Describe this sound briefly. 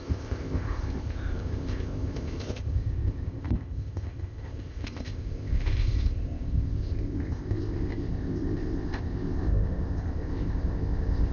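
MAZ-216 articulated city bus heard from inside.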